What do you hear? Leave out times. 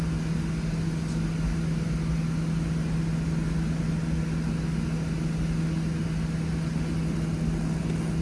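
Boeing 737-700 cabin while taxiing, its CFM56-7B engines running at low thrust: a steady hum over a low, uneven rumble.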